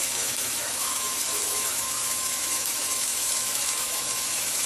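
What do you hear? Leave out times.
Steady sizzling hiss of the cauliflower cheese soup cooking in the pot on the stove.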